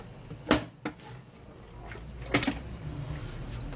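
Hard objects being handled: a sharp clack about three-quarters of a second in, a lighter click just after, and two more clacks close together past the middle, over a low steady hum.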